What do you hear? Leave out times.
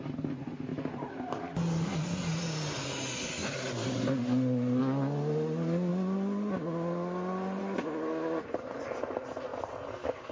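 Rally car engines revving hard at full throttle, the pitch climbing and dropping back at each gear change.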